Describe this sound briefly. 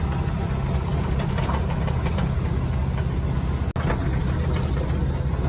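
A 1971 VW Beetle's air-cooled flat-four engine running steadily as the car drives, heard from inside the cabin.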